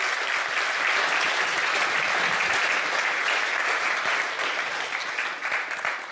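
Audience applauding: dense, steady clapping from many people that thins out and fades near the end.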